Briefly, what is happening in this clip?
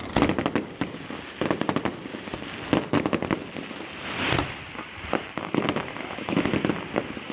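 Fireworks display: aerial shells bursting in a rapid, irregular run of bangs with crackling between them.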